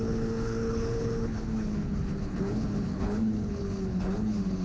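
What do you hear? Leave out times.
Toyota GT86 CS-Cup race car's flat-four boxer engine heard from inside the cockpit at full throttle.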